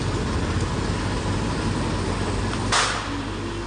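Steady mechanical hum with a low buzz, like a running fan, and one sharp plastic click about three seconds in as the headphone earcup is handled.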